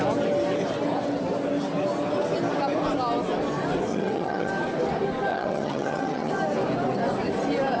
Museum Ludwig, Cologne, Opening Exhibition Gerhard Richter Abstract Paintings
Atmo at the opening of the exhibition "Abstract paintings" of the German painter Gerhard Richter at the Museum Ludwig, Colgone.